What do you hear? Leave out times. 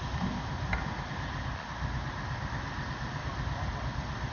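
Lorry-mounted crane at work: the truck's diesel engine running steadily to drive the crane's hydraulics while it slowly lowers a suspended stone load. A steady whine sits over the low engine rumble, with a few faint knocks.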